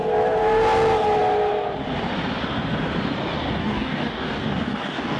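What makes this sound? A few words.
steam train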